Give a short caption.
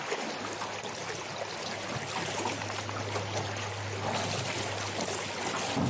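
Shallow river water running and trickling over rocks in low rapids, with a few light knocks.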